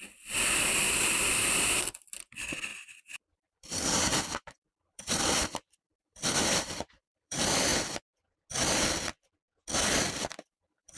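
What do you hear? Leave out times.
Kinetic sand being cut with a crunchy scraping sound.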